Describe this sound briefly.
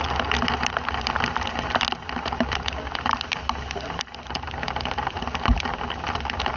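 Rain falling steadily, with many irregular sharp taps of raindrops striking close by.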